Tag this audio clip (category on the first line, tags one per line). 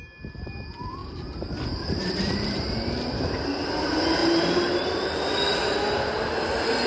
Soundscapes > Urban
Tram
Rail
Trains